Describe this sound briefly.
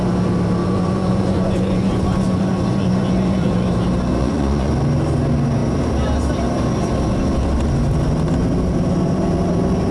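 Cabin sound of a 2003 New Flyer DE40LF diesel-electric hybrid bus (Cummins ISB six-cylinder diesel with Allison EP40 hybrid drive) running at road speed: a steady drivetrain hum over road and tyre noise.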